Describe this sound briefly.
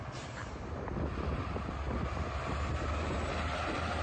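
Heavy diesel trucks passing one after another, their engines pulling through the gears and swelling and fading as they go by, with a truck horn sounding.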